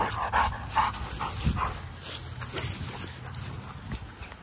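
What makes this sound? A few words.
dog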